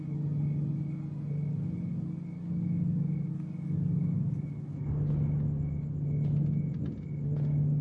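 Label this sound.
film score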